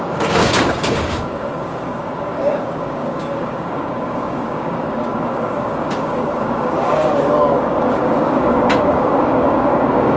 São Sebastião, Lisboa, Portugal - The Red Line (Lisbon Metro)
The Red Line (Lisbon Metro), from Airport to Sao Sebastião.